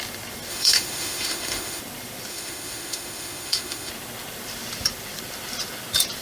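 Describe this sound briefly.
Plastic building bricks clicking as they are handled and pressed together: scattered sharp clicks.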